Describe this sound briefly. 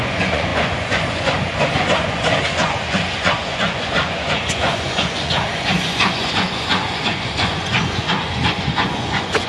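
Steam-hauled passenger train running away over the track, a steady rhythmic clatter over a hiss that fades steadily as the train recedes.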